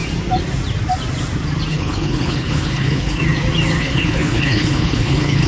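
Coppersmith barbet giving its metronomic, hammer-like call: three evenly spaced single notes about half a second apart, which stop about a second in. A steady low rumble and scattered brief high chirps sound beneath.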